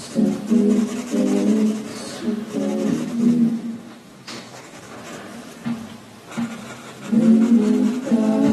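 Pencil scratching and rubbing on sketchbook paper as a face is sketched. Muffled background voices come and go in two spells, louder than the pencil.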